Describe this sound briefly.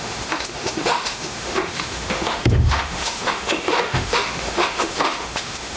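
Close-miked chewing and lip-smacking on a mouthful of grilled chicken leg: a steady, dense run of wet clicks and smacks.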